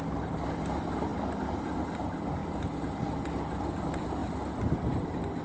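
A train's engine running steadily at a constant pitch, a low even drone with some wind noise.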